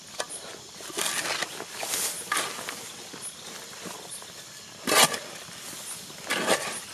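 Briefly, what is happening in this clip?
Irregular scraping strokes of a hand digging tool cutting into the ground, about eight in all, each a short gritty scrape.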